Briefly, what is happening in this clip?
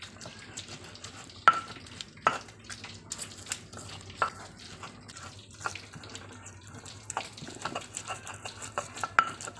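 Stone pestle crushing and grinding fried tomatoes, chillies and shallots in a stone mortar (cobek), with frequent sharp knocks of stone on stone and a scraping, squelching grind.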